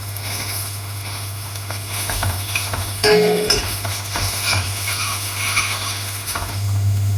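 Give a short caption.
Dried peppers and red paste sizzling as they fry in oil in a stainless steel pot, with a metal spatula and spoon scraping and knocking against the pot as they are stirred.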